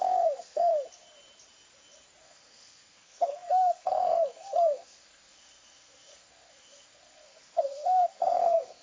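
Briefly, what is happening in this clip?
Spotted dove cooing.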